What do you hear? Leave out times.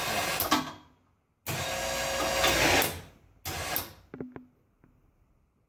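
Polaris Ranger's electric winch motor running in four short bursts, starting and stopping abruptly as the new rocker switch is pressed and released, with a few light clicks in between.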